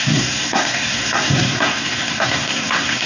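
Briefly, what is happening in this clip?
Chopped onions sizzling in hot oil in a steel pressure cooker, a steady hiss.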